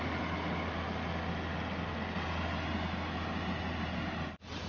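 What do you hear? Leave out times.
A vehicle driving along a gravel road.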